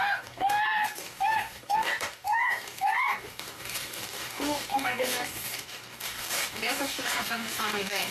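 Gift wrapping paper crinkling and tearing as a present is unwrapped, mostly in the second half, after and alongside high-pitched excited voices.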